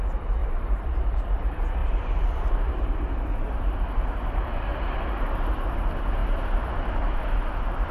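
Jet airliner taking off, its engines at takeoff thrust: a loud, steady rush with a deep rumble underneath.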